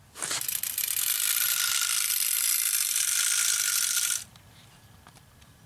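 A loud, rapid run of fine mechanical clicks, a ratcheting sound that starts about half a second in and cuts off suddenly about four and a half seconds in.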